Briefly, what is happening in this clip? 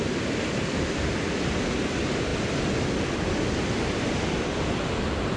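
Surf breaking and washing up a sandy beach, mixed with wind: a steady rushing noise.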